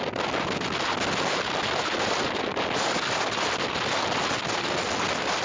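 Wind buffeting the microphone, a loud, dense crackling noise.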